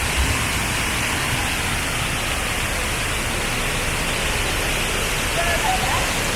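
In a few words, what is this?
ambient noise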